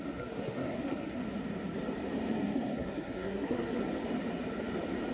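Pullman passenger coaches rolling past on the rails: a steady rumble of wheels on track, with a faint high tone running above it.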